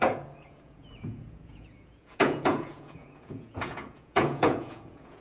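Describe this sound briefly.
A steel pry bar and a truck tire being worked onto a steel dually rim on a Coats 1010 tire changer: a long series of sharp metal knocks and clanks.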